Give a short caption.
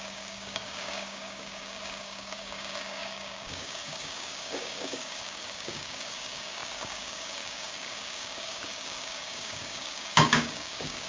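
Chicken and vegetables sizzling in a stainless steel sauté pan.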